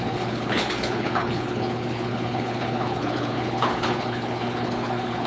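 Garage door opener's motor running with a steady hum, with a few scattered clicks and knocks.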